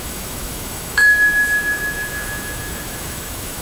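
A single bell-like ding about a second in: one clear high tone that fades away over about two and a half seconds, over a steady background hiss.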